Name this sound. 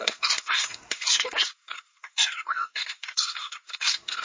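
whiteboard marker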